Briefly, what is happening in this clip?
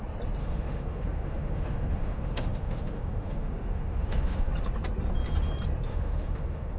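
Volvo FH truck on the move: a steady low engine and road rumble.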